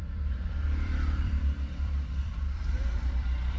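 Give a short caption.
A small car being driven, heard from inside the cabin.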